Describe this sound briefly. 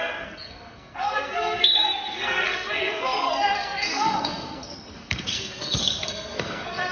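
A basketball being bounced on a hardwood gym floor, with players' and spectators' voices echoing in a large gym.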